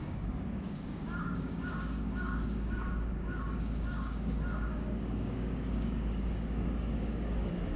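A crow cawing: a run of about seven short calls, roughly two a second. Under it is a steady low rumble that stops abruptly near the end.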